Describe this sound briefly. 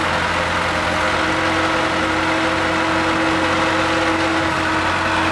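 Truck crane engine idling steadily.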